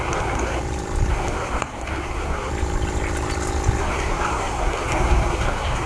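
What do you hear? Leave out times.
A steady machine hum over running water.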